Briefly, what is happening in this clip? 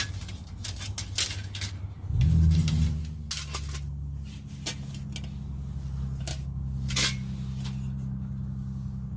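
Thin stainless-steel panels of a folding backpacking wood stove clicking and clinking as they are handled and hooked together.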